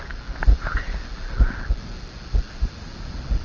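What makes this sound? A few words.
microphone noise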